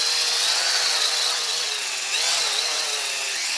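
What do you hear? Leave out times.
Small toy quadcopter's electric motors and propellers whining, the pitch rising and falling with the throttle, flying on a propeller with a chipped blade and motor trim set to compensate.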